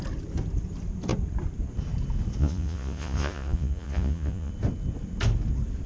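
Wind buffeting the microphone on a small boat in choppy water, with several sharp knocks, the loudest about five seconds in.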